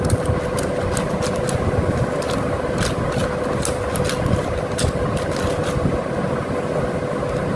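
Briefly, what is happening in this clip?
Plastic 6x6 Rubik's cube being turned by hand.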